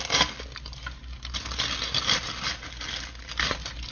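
Irregular crinkling and rustling as a bunch of fresh Italian parsley is handled.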